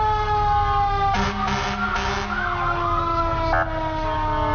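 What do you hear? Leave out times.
Several emergency-vehicle sirens sounding at once, with slow rising and falling wails overlapping.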